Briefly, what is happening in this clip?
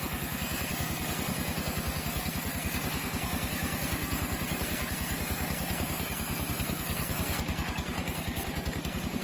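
Homemade band sawmill running steadily under load as its band blade cuts lengthwise through a mahogany beam, a continuous engine-like drone with a fast even pulse.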